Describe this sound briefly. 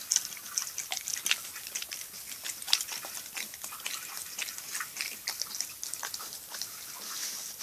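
A dog licking and smacking at a mouthful of sticky peanut butter: rapid, irregular wet tongue and lip clicks.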